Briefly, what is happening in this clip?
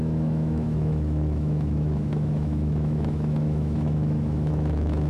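Douglas DC-3's radial piston engines at takeoff power, heard from inside the cabin beside the engine during the takeoff roll: a loud, steady drone.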